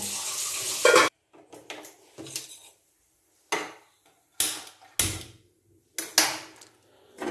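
A steady rush of running tap water cuts off suddenly about a second in. It is followed by a string of separate clicks and knocks, about eight with short pauses, as kitchen utensils are handled and a gas stove burner is lit with a hand-held gas lighter.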